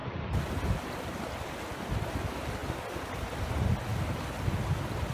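Creek water rushing and churning over rocks below a concrete wall: a steady, even rush with uneven low buffeting underneath.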